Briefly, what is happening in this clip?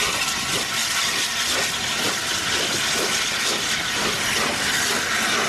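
Steam locomotive 71000 Duke of Gloucester, a BR Standard Class 8 three-cylinder Pacific, working a train slowly past with loud hissing steam over a steady beat of exhaust chuffs.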